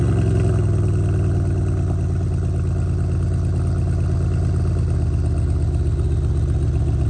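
Mercedes E550 V8 exhaust, fitted with aftermarket downpipes and a stage 2 tune, idling steadily on a cold start after a few blips of the throttle, heard right at the tailpipes.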